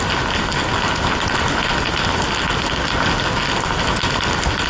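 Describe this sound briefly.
Steady underwater crackling of a kelp-covered seabed, picked up through a GoPro's waterproof housing: an even fizzing hiss made of many tiny clicks.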